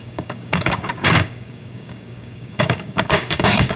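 Sliding paper trimmer cutting through two thin sheets of masking paper, with the paper handled on the trimmer's base. Two bursts of clicks and scratchy rustling come about a second in and again about three seconds in, with one sharp click in the second burst.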